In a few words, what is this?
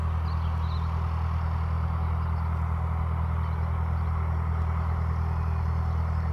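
machinery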